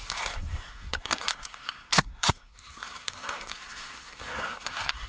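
Footsteps and gear rustling through brush, with scattered small crackles and two sharp cracks about a third of a second apart, roughly two seconds in.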